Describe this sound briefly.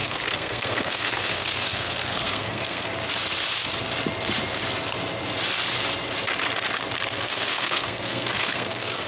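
Paper bag and wrapping crinkling and rustling as purchases are packed at a shop counter, a dense run of crackles over a faint steady hum.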